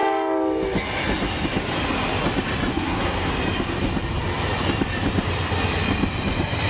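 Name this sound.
train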